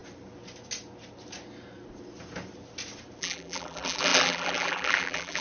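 Household handling noises: a few light clicks and knocks, then from about three and a half seconds in roughly two seconds of loud rustling and scraping, as someone handles something off camera while attending to a dog.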